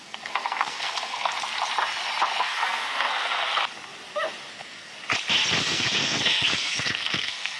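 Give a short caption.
A car tyre rolling slowly over objects on asphalt and crushing them, with crackling, crunching and squelching. It comes in several short clips that cut in and out abruptly. In the last clip a crushed fizzy drink sprays out as foam with a hiss.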